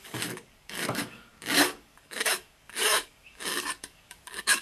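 Round file rasping back and forth on the cut inner edge of a composite steel adaptor plate, smoothing off rough cut edges. The strokes come in a steady rhythm, about eight of them, roughly one and a half a second.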